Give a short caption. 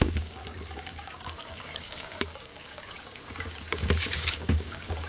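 Water trickling steadily, with scattered small clicks and an intermittent low rumble.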